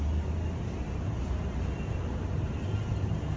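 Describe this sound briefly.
Steady low rumble of roadside traffic, dominated by a heavy diesel vehicle such as a bus or truck running close by.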